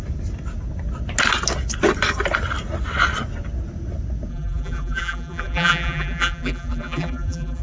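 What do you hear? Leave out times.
Plastic wiring-harness connectors and wires being handled and pulled apart: scattered clicks and crackles.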